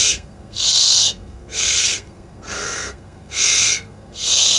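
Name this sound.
fricative speech sound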